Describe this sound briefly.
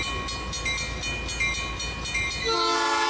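Diesel freight locomotive approaching at low speed with its engine rumbling.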